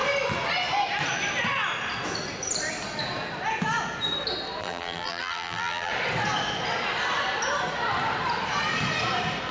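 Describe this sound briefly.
A basketball being dribbled and bounced on a hardwood gym floor during live play, amid indistinct voices of players and spectators, echoing in a large gymnasium.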